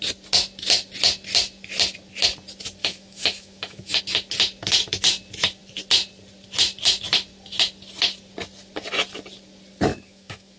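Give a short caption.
Kitchen knife slicing peeled apples on a plastic cutting board, each cut ending in a sharp tap on the board.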